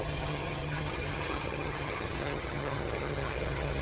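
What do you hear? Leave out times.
Three helicopters flying past in formation: steady rotor and turbine engine noise with a thin high whine that slowly falls in pitch.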